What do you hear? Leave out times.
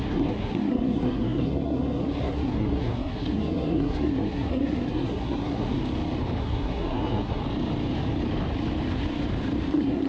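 Beta RR 450 enduro dirt bike's single-cylinder four-stroke engine running under throttle, its note stepping up and down as the rider works the throttle and gears on a rough trail.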